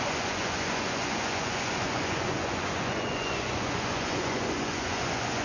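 Steady rushing noise of wind and small waves washing onto a sandy beach.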